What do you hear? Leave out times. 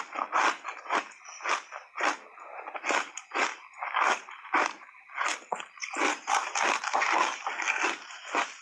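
Refrozen shaved ice coated in matcha powder being bitten and chewed close to the microphone.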